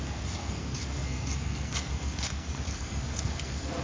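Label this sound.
footsteps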